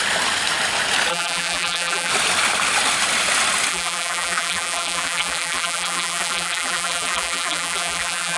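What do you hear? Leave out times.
Steady rushing of running water that grows slowly louder.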